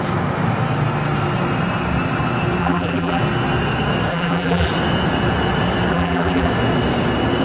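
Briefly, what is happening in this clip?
MTR Island Line M-Train running through the underground station without stopping, heard behind glass platform screen doors.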